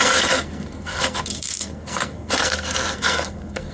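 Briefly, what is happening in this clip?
Small pieces of scrap art glass clinking and scraping against each other as they are shifted and pressed into place by hand, in several short bursts.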